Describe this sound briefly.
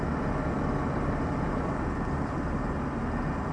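A truck engine running steadily.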